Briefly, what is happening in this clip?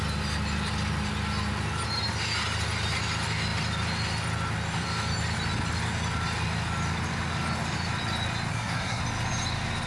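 Crawler bulldozer's diesel engine running steadily with a deep drone.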